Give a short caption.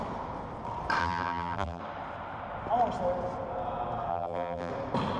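Racquetball being played in an enclosed court: sharp knocks of the rubber ball off racquets, walls and the hardwood floor at irregular intervals, each echoing in the hard-walled court, with indistinct voices between.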